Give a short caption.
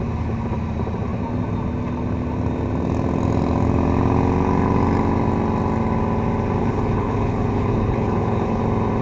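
Touring motorcycle's engine running under the rider, its pitch rising and falling as the throttle is opened and eased through a run of curves.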